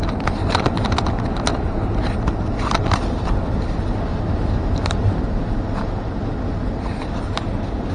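A 1952 Ford F1 pickup driving along towing a loaded trailer, heard from inside the cab: steady low engine and road rumble, with scattered clicks and knocks.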